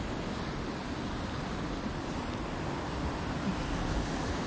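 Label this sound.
surf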